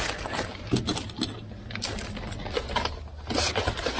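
Irregular small clicks and rustling as a gloved hand digs through mouse-nest debris and paper among the wiring and plastic trim of a stripped car center console. The sharpest click comes about a second in.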